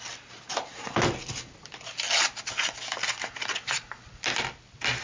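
Plastic blister packaging with a cardboard backing being pried and torn open by hand: irregular crinkles, snaps and tearing clicks, with several louder cracks. It dies down near the end.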